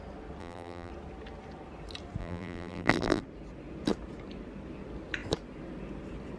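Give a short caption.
Someone handling and eating takeout food: a few sharp clicks and soft squishy sounds over a low steady background.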